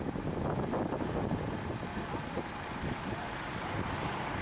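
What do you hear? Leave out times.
City road traffic: cars driving past on a cobbled roundabout, a continuous traffic noise that swells and eases as vehicles go by.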